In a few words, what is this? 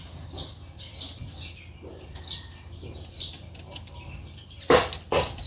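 rooster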